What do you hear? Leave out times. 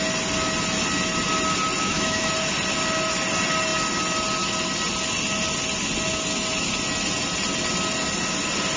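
Loud, steady aircraft turbine noise on an airport apron: a held whine with several steady tones over a strong rushing hiss, with no change in pitch or level.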